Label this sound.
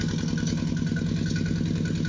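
tractor engine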